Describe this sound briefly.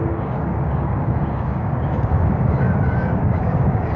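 Canada geese calling faintly in short repeated calls over a steady low background hum.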